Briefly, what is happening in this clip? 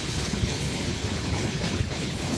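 Freight train of covered hopper cars and tank cars rolling past with a loud, steady rumble. Its wheels clack continuously over the rail joints.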